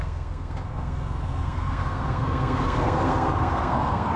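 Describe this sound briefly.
Low, steady rumble of wind on the microphone while riding a bicycle.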